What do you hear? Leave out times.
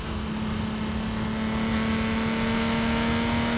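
BMW E36 M3 straight-six heard from inside the cabin, running through a Supersprint street exhaust with the catalytic converter removed, over tyre and road noise.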